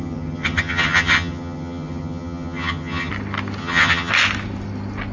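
A cardboard supplement carton handled and turned over in the hand, giving short bursts of scraping and crackling: one about a second in, another near three seconds, and the loudest around four seconds in. A steady low hum runs underneath.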